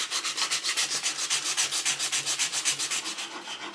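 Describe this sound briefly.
Hand-sanding a putty-filled repair on a teak chair part, sandpaper stroked back and forth in quick rhythmic rubs.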